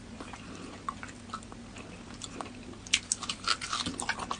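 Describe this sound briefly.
Close-miked chewing and crunching of a hand-eaten rice and mutton curry meal with crispy fried topping.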